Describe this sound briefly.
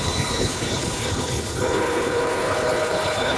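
CSX diesel locomotive leading a double-stack freight train, its engine rumbling steadily as it approaches.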